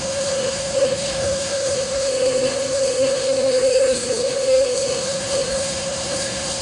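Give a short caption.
Slow-speed dental handpiece spinning a size 2 Gates Glidden drill in a brush-stroking motion inside a root canal: a steady whine that rises quickly as it starts up and dips slightly in pitch a couple of times.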